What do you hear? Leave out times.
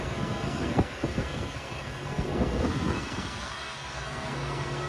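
Steady whine and hum of a jet airliner running on the apron.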